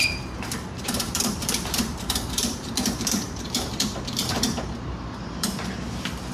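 Ratchet strap being tightened: a run of sharp ratchet clicks, several a second, with short pauses between strokes.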